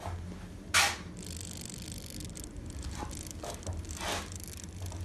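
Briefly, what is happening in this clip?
Steady low hum inside a ThyssenKrupp Evolution elevator car.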